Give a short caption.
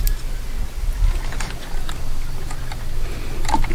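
Scattered light metallic clicks and taps as a band clamp is handled and fitted over a metal replacement coolant outlet fitting, over a steady low rumble.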